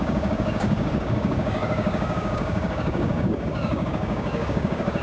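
Sailing yacht's inboard engine running steadily under way. It is running with a failed heat sensor on the pump that has not yet been repaired. A few gull calls sound over it.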